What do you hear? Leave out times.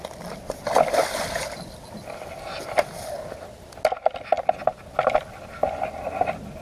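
Carp thrashing in a landing net in shallow water.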